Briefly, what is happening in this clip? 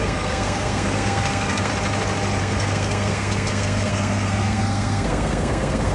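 John Deere S785i combine harvester running steadily while cutting wheat: a continuous engine and machinery drone with a steady hum.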